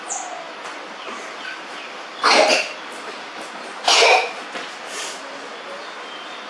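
Two short coughs, about a second and a half apart.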